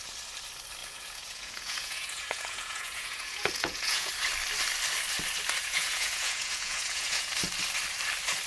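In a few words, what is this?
frying meat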